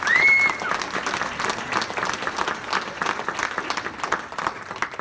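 Congregation applauding, the clapping thinning and dying away near the end. A short whistle rises and holds about half a second in.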